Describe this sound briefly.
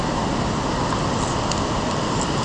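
Steady, loud rushing roar of a whitewater river in the gorge below.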